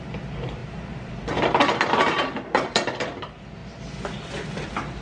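Kitchen clatter of a metal soup can and utensils being handled: a click at the start, a denser stretch of clinking and rattling about two seconds in, then a few sharp clicks.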